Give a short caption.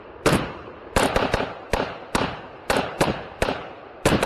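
Semi-automatic gunfire from PSA AK-pattern guns in 7.62x39: about two dozen loud shots in irregular strings, some in quick pairs and triples.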